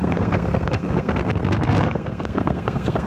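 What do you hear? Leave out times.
Motorcycle engine running steadily while riding alongside, with heavy wind buffeting the microphone.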